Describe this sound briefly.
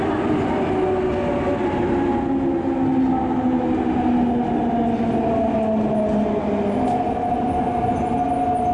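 Yokohama Municipal Subway 3000A-series train heard from inside the car, running with a steady rumble and motor hum.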